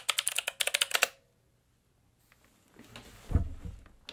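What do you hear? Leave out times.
Mechanical keyboard typing: fast runs of key clicks in bursts separated by short pauses.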